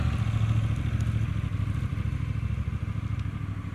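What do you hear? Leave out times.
Honda Rebel 1100's parallel-twin engine running as the motorcycle rides by.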